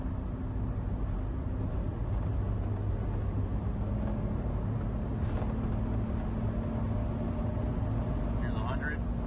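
Cabin drone of a 1996 Suzuki Every Joy Pop Turbo's 660 cc three-cylinder turbo engine together with road noise, cruising at about 90 km/h in a manual gearbox. The engine note drops a little about one and a half seconds in, then holds steady.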